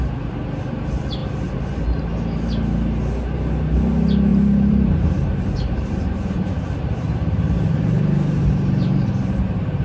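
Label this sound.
cloth rubbing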